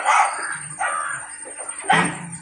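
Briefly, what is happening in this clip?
Animal calls in about eight short bouts, spread irregularly, over a faint steady high-pitched whine.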